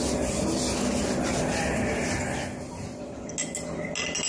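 Hands rubbing together, a steady rub for about three seconds. Then, about three seconds in, a metal stirring rod clinks sharply several times against a small glass beaker.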